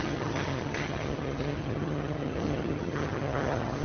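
Table tennis rally: the ball clicking sharply off the paddles and table in quick succession. A run of hits comes in the first second or so, a pause of about two seconds follows, then another run of hits starts about three seconds in.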